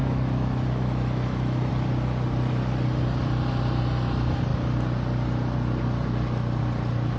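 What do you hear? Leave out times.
Outboard motor of a micro skiff running steadily at speed, a constant low drone with the rush of wind and water over it.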